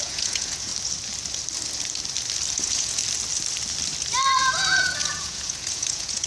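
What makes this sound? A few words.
child voice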